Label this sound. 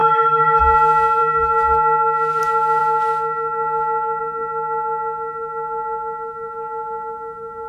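singing bowl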